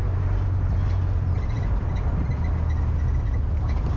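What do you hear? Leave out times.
Ford Ranchero pickup's engine pulling loudly as it climbs, heard from inside the cab.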